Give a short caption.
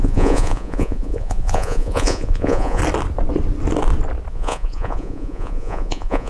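Close-miked crunching and chewing of a large mouthful of crispy fried glutinous-rice sweet and sour pork (chapssal tangsuyuk), with irregular crackles as the batter breaks.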